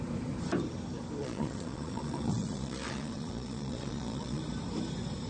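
A vehicle engine running steadily with a low hum, with a few knocks and clunks, the loudest a little over half a second in.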